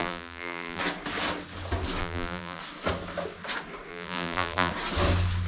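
Irregular knocks, scuffs and rustles of a person climbing down an old wooden mine ladder: boots and hands on the rungs, clothing and gear brushing.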